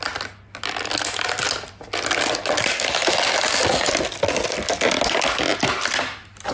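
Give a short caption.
Plastic toy packaging being handled and unwrapped.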